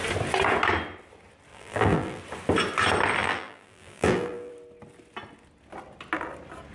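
Cardboard box and plastic wrap handled while a parts kit is unpacked, with metal brackets clinking and clattering onto a wooden workbench. A sharp knock comes about a third of the way in and another just past the middle, the second ringing briefly.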